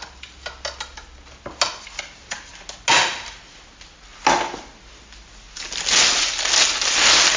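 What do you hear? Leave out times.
Handling noise from things being moved about.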